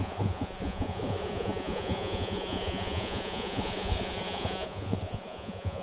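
Steady noise of a stadium football crowd, with a long high whistle over it from about one and a half to four and a half seconds in. The sound drops abruptly about a second before the end.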